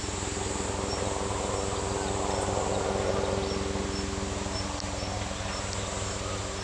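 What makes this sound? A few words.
reeds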